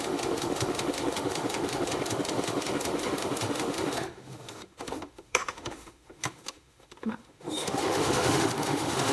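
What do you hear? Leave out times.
Domestic electric sewing machine sewing a straight-stitch seam through layered fabric.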